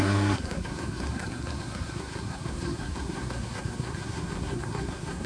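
Small boat's motor running with a steady hum that drops off sharply about half a second in, leaving a lower, uneven rumble as the boat slows toward shore.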